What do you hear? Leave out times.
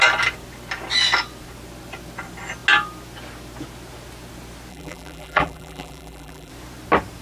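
Scattered light clicks and knocks, about eight in all, of small parts and tools being handled and set down.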